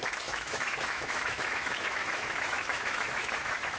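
An audience applauding, steady and loud: dense clapping from many hands.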